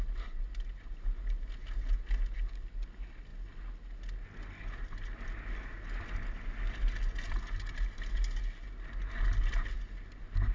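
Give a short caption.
Giant Glory downhill mountain bike rattling and crunching over a rocky dirt trail at speed, with a heavy low wind rumble on the helmet camera's microphone. Sharp knocks from hits come and go.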